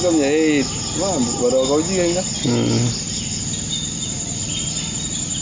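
Insects buzzing steadily at a high pitch, with a person's voice over them for the first three seconds or so.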